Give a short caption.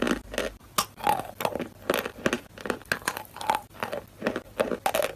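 Close-miked chewing of eating chalk.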